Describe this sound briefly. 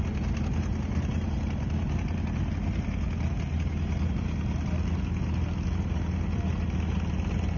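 Rat rod truck's engine idling loudly and steadily through open headers and a short stack exhaust.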